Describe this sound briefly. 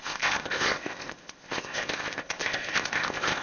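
Clear plastic blister packaging being crinkled, torn and handled: irregular bursts of crackling and rustling.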